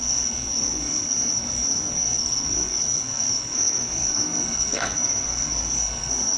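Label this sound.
hookah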